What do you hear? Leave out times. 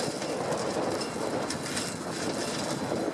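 New Holland 8360 tractor's six-cylinder diesel running under load while its boom-mounted flail hedge cutter chops through a hedge. A steady mechanical din with a constant hum underneath.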